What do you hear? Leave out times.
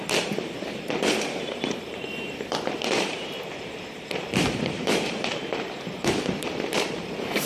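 Firecrackers and aerial fireworks going off across the neighbourhood: a continual run of sharp bangs and pops at irregular intervals, near and distant.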